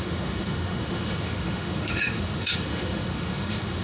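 Metal fork clinking against a ceramic plate while cutting into cake, a few sharp clicks with the loudest about two and a half seconds in, over a low steady hum.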